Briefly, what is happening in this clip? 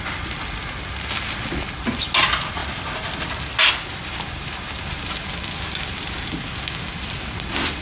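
Chicken yakitori skewers sizzling over glowing charcoal on a commercial charcoal grill, with scattered sharp crackles and pops. A few louder snaps stand out.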